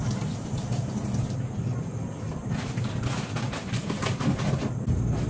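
Vegetables and kitchenware being handled at a kitchen sink: a run of light knocks and clatter in the second half, one sharper knock near the end, over a steady low hum.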